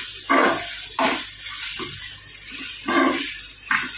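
Spatula stirring and scraping chopped onions and spices frying in oil in a pan: several scraping strokes over a steady sizzle, with one sharp tap of the spatula against the pan about a second in.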